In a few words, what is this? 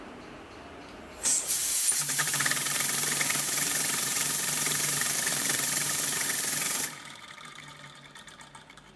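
compressed air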